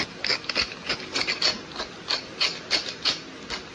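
Pepper mill grinding black peppercorns, a run of crunchy, rasping clicks at about three a second.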